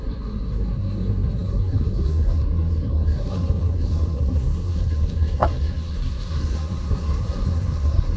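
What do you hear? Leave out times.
Police car driving past close by.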